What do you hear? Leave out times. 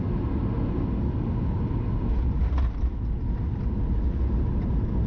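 Cabin noise of a Boeing 737 MAX 8 landing: its CFM LEAP-1B engines and the airflow make a steady low rumble.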